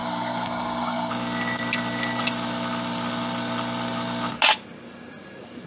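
A steady electrical hum from running bench equipment, with a few light clicks of tools on the circuit board; about three-quarters of the way through, a loud click and the hum stops at once, as when a machine is switched off.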